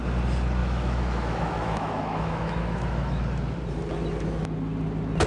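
A 2002 Camaro SS convertible's LS1 V8 running steadily on the move with the top down, under wind and road noise, until the sound cuts off abruptly near the end.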